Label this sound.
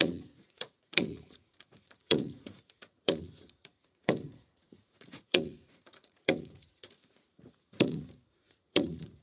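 axe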